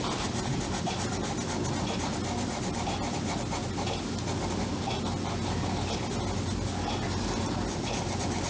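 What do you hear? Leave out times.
A colored pencil shading over marker-coloured colouring-book paper: faint, steady scratching of many small back-and-forth strokes.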